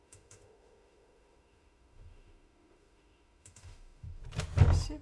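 Light computer mouse and keyboard clicks, a couple early and a few more later, then a louder clatter of clicks with a low thump near the end.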